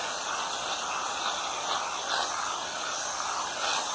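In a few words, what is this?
aerosol can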